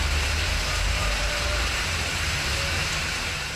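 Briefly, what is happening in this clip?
A steady hiss with a low rumble, over which a knife cutting a block of cheese on a wooden cutting board gives a few light taps.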